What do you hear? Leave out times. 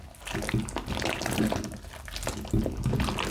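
Hands squishing and stretching a large glossy slime mixed with glitter, beads and sequins: wet, sticky squelching with dense crackling clicks.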